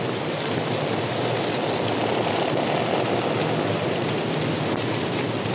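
Steady water hiss with scattered faint ticks and one sharper click about four and a half seconds in.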